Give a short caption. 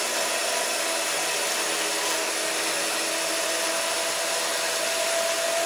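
Homemade electric chainsaw mill, a 5 hp single-phase electric motor driving a 36-inch bar with .404 chain, running steadily while ripping through a log, with a steady motor whine over the cutting noise.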